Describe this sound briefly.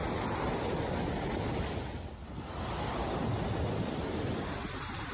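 Strong wind from a waterspout close by rushing and buffeting the microphone, mixed with surf breaking on the beach.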